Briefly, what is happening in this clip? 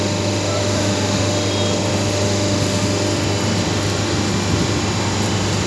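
Hydraulic paper plate machine's pump and motor running with a steady hum.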